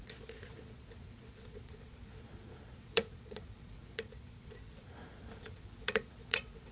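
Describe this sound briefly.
Hook pick ticking and scraping against the pins inside a weathered 5-pin Schlage pin-tumbler lock during single-pin picking.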